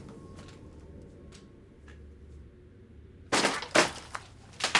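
A quick cluster of sharp knocks and thuds, about five or six, starting about three and a half seconds in, over a low steady hum.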